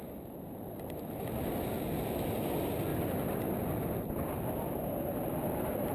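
Airflow buffeting a foot-mounted GoPro Hero2 on a paraglider in flight: a heavy, low wind rumble that grows louder about one and a half seconds in.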